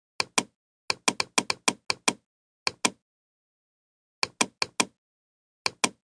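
Computer mouse button clicking, mostly in quick pairs like double-clicks, in several bursts of sharp clicks.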